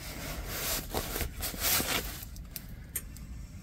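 Soft rustling as a diamond-painting canvas is handled, loudest between about one and two seconds in, followed by a single light click.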